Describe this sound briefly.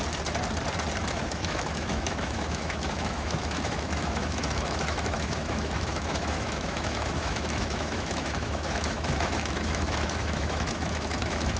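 Steady low drone of a fishing boat's engine running, under a constant hiss of rushing water.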